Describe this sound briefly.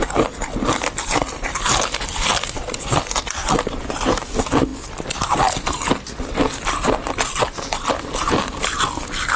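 Fluffy freezer frost being bitten and chewed, a steady run of crisp crackling crunches.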